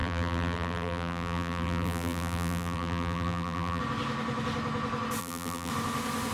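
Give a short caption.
Compressed-air paint spray gun hissing as it sprays, over the steady hum of an air compressor.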